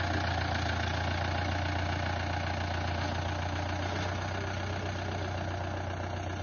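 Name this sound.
car engine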